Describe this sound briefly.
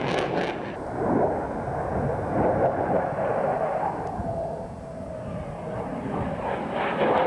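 Military fighter jet making a low pass.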